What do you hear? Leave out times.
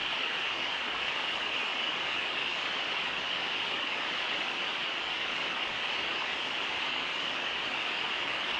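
River water rushing steadily, an even hiss with no separate splashes standing out.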